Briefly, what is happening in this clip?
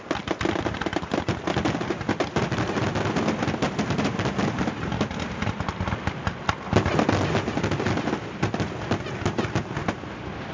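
Fireworks finale barrage: aerial shells bursting in dense, rapid succession with continuous crackling and booms.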